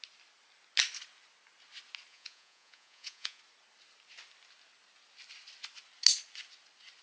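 Plastic clicks and small rattles from a Nitecore NSC10 shoulder clip being snapped and slid onto its mount by hand. Two sharp snaps stand out, one about a second in and a louder one near the end, with lighter ticks between.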